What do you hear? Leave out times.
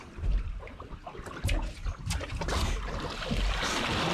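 Wind and water noise around a small boat at sea.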